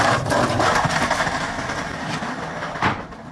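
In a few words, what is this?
skateboard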